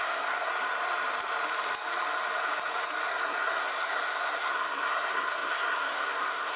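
Forge running steadily: a constant, even rushing noise with no rhythm, while the titanium piece heats between forging rounds. A few faint ticks sound about one, one and a half and two and a half seconds in.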